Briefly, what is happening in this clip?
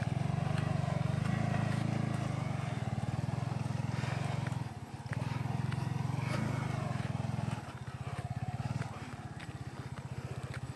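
Small motorcycle engine running at low revs while climbing a rutted, stony dirt track.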